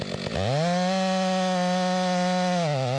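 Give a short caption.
Gas chainsaw cutting into the base of a dead fir trunk.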